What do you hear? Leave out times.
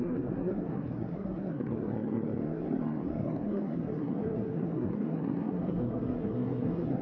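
Kawasaki KLR 650's single-cylinder engine running steadily at highway cruising speed, with wind noise over the microphone.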